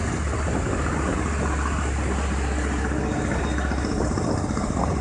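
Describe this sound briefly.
Honda CB Twister motorcycle's 110 cc single-cylinder engine running at road speed in city traffic, with wind noise on the microphone.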